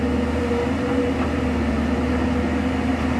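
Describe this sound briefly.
JCB tracked excavator's diesel engine running steadily with a steady droning tone while it digs, with a few brief knocks as the bucket works the rock-and-earth face.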